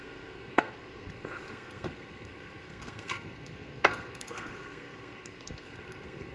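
A handful of short, light knocks and clicks, about five in all, the sharpest about three and a half seconds in, over a steady faint background hum.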